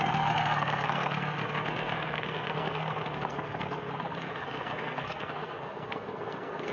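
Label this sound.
outboard motor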